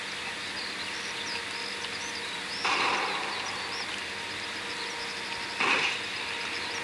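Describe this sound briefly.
Outdoor film-soundtrack ambience.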